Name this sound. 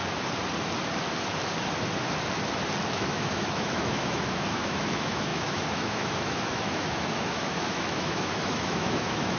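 rain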